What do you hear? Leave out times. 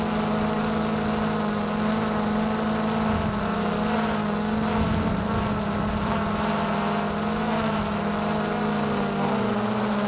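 Hubsan X4 Pro H109S quadcopter's brushless motors and propellers whining steadily in flight.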